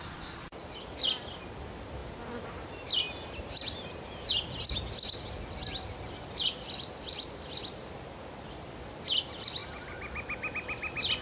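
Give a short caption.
Outdoor nature ambience of songbirds: scattered short, high chirps and calls throughout.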